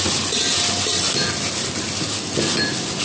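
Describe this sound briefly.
Gloved hands mixing raw pork chops with a crumbly coating in a stainless steel bowl: plastic glove rustling, meat squelching and scattered light clinks of the bowl.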